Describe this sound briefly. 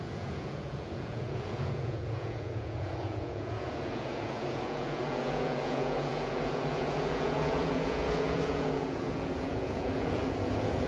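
A field of crate late model dirt-track race cars running their V8 engines around the oval.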